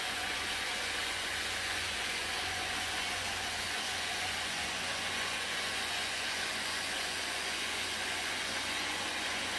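Homemade band sawmill running steadily, its blade ripping lengthwise through a teak beam: an even sawing hiss over a steady low motor hum.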